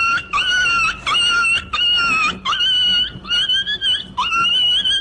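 A high-pitched wailing cry in a run of short, even calls with brief breaks between them, each call starting with a quick rise in pitch.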